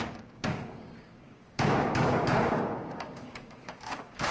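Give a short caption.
Desktop computer being beaten by hand with its keyboard: a few sharp knocks.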